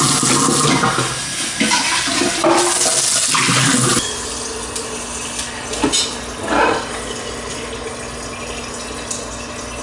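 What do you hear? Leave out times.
Refrigerator door water dispenser running into a large Stanley tumbler. A few clinks of the cup come first.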